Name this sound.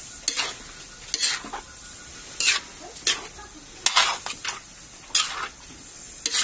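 wok stirring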